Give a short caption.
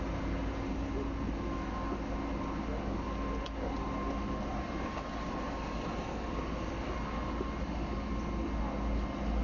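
A city bus pulls up and stands running at the stop: a steady engine hum with a faint high tone held over it.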